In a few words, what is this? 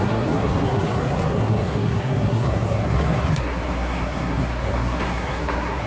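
road traffic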